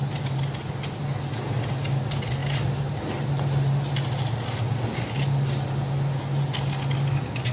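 Small knife peeling a red-skinned potato by hand: short, irregular scraping cuts as strips of skin come away. A steady low hum runs underneath.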